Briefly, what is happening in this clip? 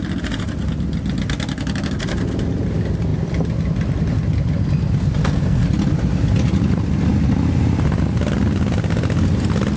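A large group of motorcycles running and riding off one after another.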